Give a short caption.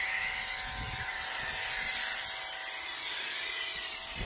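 MJJC foam cannon on a pressure washer spraying thick snow foam onto a car: a steady spray hiss with the pressure washer's motor humming underneath.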